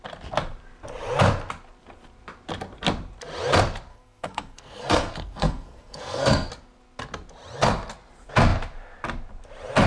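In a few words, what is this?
nail gun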